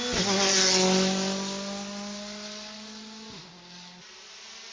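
Ford Fiesta rally car's engine pulling hard as the car passes close by. It is loudest about a second in, then fades as the car goes away, and the engine note drops sharply about three and a half seconds in.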